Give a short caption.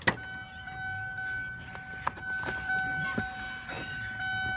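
2002 Ford Thunderbird's V8 and road noise, heard from inside the car on a test drive.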